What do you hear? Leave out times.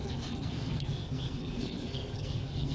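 Outdoor background: a steady low rumble with faint bird chirps.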